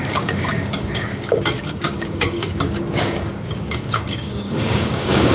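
Wire whisk stirring soaked tamarind into a bowl of water, its wires clinking irregularly against the bowl. A swish of stirred water grows louder near the end.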